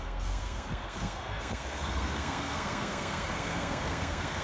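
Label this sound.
diesel train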